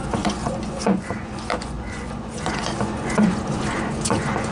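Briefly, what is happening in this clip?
Metal spoon stirring sugar into thick hung curd in a glass bowl, clinking and scraping against the glass at irregular moments, over a low steady hum.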